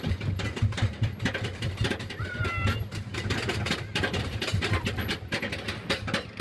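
Jack Rabbit wooden roller coaster train rattling along its track, a rapid run of clacks over a steady low rumble, heard from a seat in the train.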